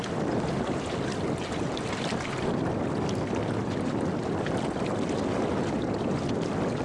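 Wind buffeting the microphone and small harbour waves lapping, over a steady low drone from the car ferry New Nagato's engines running.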